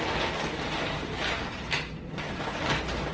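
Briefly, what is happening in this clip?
Corn tortilla chips poured onto a wooden plate: a dense, continuous crackling and clattering as the dry chips tumble and land on each other.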